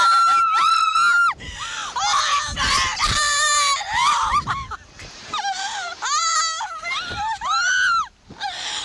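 Two women screaming on a slingshot thrill ride in mid-flight: one long high scream held for about two seconds, then a string of shorter screams that rise and fall in pitch. Wind rushes on the microphone in the middle of it.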